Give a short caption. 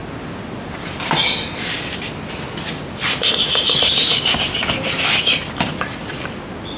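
Two four-week-old kittens scampering on a tile floor.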